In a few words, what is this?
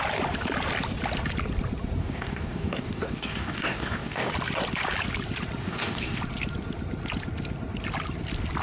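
water splashing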